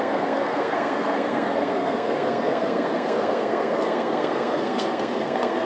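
Steady rushing outdoor background noise, with a few faint clicks about four and a half seconds in.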